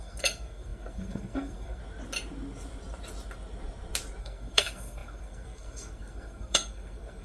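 A few faint, sharp clinks of a utensil against a glass measuring cup of melted chocolate, about five spread through, as balls are dipped and coated.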